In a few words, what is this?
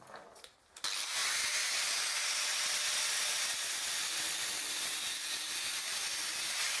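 angle grinder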